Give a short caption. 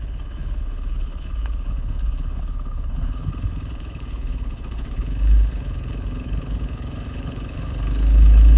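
KTM dirt bike engine running as the bike is ridden along a road, with wind on the microphone.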